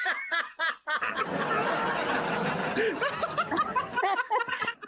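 Several people laughing hard over a video call in short, choppy bursts, with a loud rough noisy stretch through the middle.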